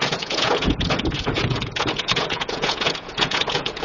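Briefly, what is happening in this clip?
Hail and heavy rain hitting a car's roof and windshield, heard from inside the car as a dense, steady clatter of small hits.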